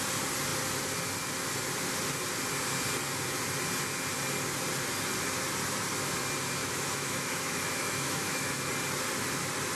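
A steady mechanical hum and hiss from a running machine, unchanging throughout.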